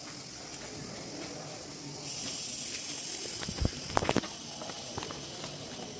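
A steady hiss that grows louder about one and a half seconds in, with a quick cluster of sharp knocks about three and a half seconds in.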